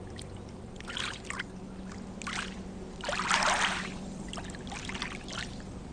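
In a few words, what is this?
lake water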